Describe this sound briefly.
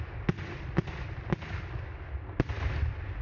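Daylight fireworks display.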